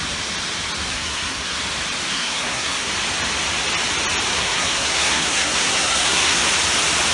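Steady rush of a waterfall pouring out of a tunnel over a ledge, growing a little louder toward the end.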